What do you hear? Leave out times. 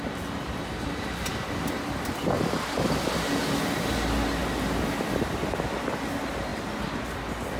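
Street traffic and a bus engine running, heard from the open top deck of a sightseeing bus, as a steady low rumble.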